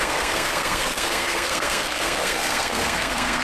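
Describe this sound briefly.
Splashing water from small fountain jets falling into a concrete basin and running down a shallow concrete channel.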